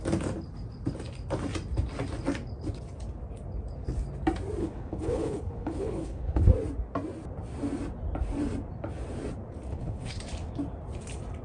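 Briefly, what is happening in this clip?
Gloved hands and a resin spreader rubbing and scraping over resin-wet fibreglass cloth on a boat hull, in irregular short strokes.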